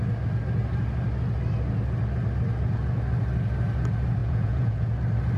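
Large passenger catamaran's diesel engines running at low speed, a steady deep rumble with a rapid throb as the vessel manoeuvres toward the quay, with a faint steady high whine over it.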